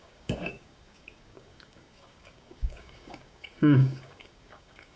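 A person quietly chewing a mouthful of pancake, with a few faint clicks and a low thump. About four seconds in comes one brief vocal sound from the eater.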